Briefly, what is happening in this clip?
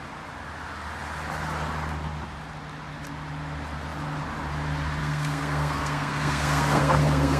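Road traffic: vehicles passing one after another.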